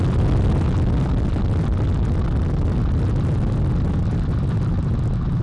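Space Launch System rocket at liftoff, its four RS-25 core-stage engines and two solid rocket boosters giving a loud, steady, deep rumble.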